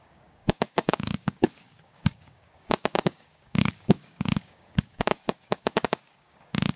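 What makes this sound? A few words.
fireworks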